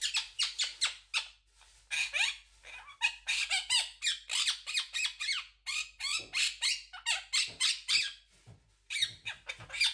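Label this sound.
parrot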